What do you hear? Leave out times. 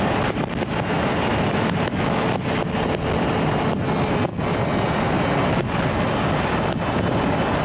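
Motorcycle riding at a steady speed, with heavy wind rushing over the microphone nearly drowning the engine's steady note.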